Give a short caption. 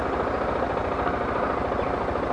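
Small-capacity motorcycle engine idling steadily while the bike stands still, with an even, rapid low pulse.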